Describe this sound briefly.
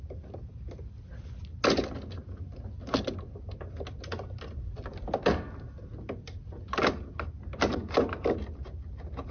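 Irregular clicks, taps and sharp knocks of stiff electrical wires being bent and pushed around inside a metal breaker panel, over a low steady rumble.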